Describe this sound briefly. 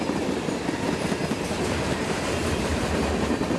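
CSX freight train's covered hoppers and tank cars rolling steadily past, with wheels clicking rhythmically over the rail joints.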